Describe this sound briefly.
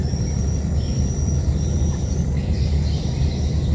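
Outdoor ambience: a steady low rumble.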